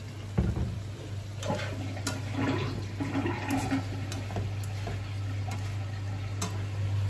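Vegetables sizzling in a nonstick frying pan as they are stir-fried, with scrapes and light clicks of a spatula against the pan, over a steady low hum. A single sharp knock comes about half a second in.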